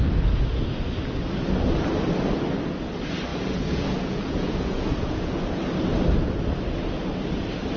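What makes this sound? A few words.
ocean waves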